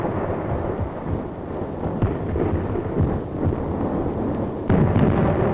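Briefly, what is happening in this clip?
Artillery barrage: five heavy blasts, each rolling off into a long rumble.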